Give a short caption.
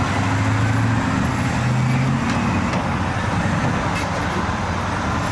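Heavy Caterpillar diesel engines working: a Cat 385C LME excavator tipping earth into a Cat 769D off-highway dump truck, and the loaded truck pulling away.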